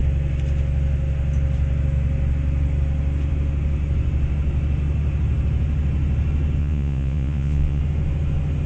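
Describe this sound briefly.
Steady loud low rumble of engine and road noise inside a moving city bus.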